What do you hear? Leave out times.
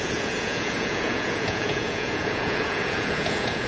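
A train of green conventional passenger coaches passing at close range: the steady rumble and hiss of steel wheels rolling on the rails.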